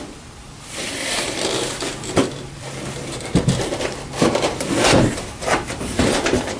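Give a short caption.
Cardboard box and packaging of a model train set being handled and opened: cardboard rubbing and sliding.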